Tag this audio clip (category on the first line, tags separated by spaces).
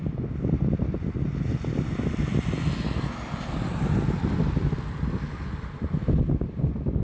Soundscapes > Urban
car city driving tyres